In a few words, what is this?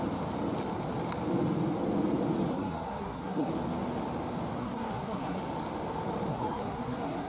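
ambient noise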